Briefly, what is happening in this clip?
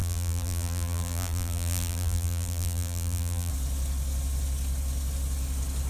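Fishing boat's engine running steadily at idle, a constant low hum.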